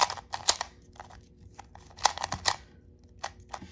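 Plastic 2x2 puzzle cube being turned by hand: quick, irregular clicks and clacks of the layers snapping round, coming in small clusters.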